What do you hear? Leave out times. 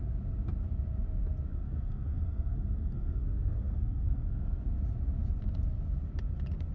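Low rumble of a car's engine and tyres heard inside the cabin while driving.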